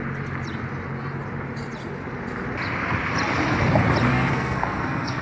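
A motor vehicle's engine running with road noise, swelling louder about three seconds in. Small birds chirp briefly several times over it.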